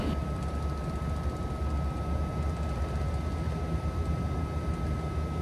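Steady low drone of the Piaggio P180 Avanti's twin Pratt & Whitney PT6A turboprop engines, heard from inside the cockpit while taxiing, with a thin steady high whine over it.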